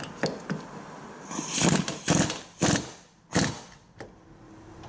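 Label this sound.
impact wrench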